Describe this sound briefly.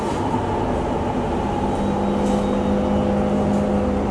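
Inside a Singapore MRT train car running between stations: a steady rumble of wheels and running gear with a hum of several steady tones that shift slightly in pitch, and a few faint clicks.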